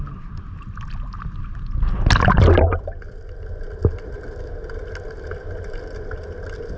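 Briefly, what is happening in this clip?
Shallow sea water sloshing and gurgling around someone wading with a flashlight.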